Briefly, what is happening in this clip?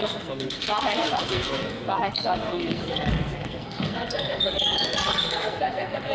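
A basketball bouncing on a wooden gym floor during play.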